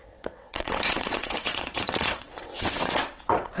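A deck of tarot cards being shuffled by hand: a quick run of papery flicks and rustles starting about a second in and stopping shortly before the end.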